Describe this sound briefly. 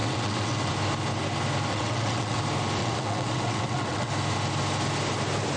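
Heavy fire-apparatus engines running steadily under pump load: a loud, constant low drone over a steady hiss.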